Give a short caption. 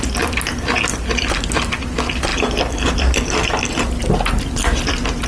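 Close-miked wet chewing and slurping of spicy stir-fried Buldak ramen noodles, with four louder slurps.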